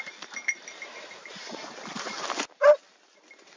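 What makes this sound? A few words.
dog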